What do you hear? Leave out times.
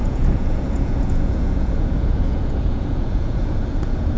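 Steady low rumble of city traffic, with no distinct events standing out.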